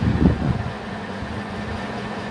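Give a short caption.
Whiteboard marker writing on a whiteboard.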